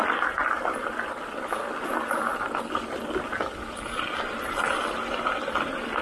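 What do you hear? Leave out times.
Steady rolling and rattling noise of a bicycle ride.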